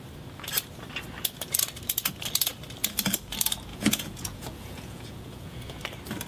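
Ratchet strap on a folding RV stabilizer being ratcheted tight: quick runs of sharp metallic clicks from the ratchet's pawl, a pause of a second or two, then more clicks near the end.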